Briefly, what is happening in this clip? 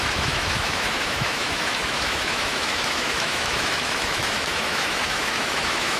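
Steady rain falling: an even hiss with a few sharper drop ticks now and then.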